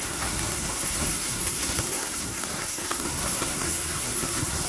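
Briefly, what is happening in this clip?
Mountain bike descending a dirt singletrack: wind buffeting the microphone over a steady rumble and rattle of tyres and bike on dirt and roots.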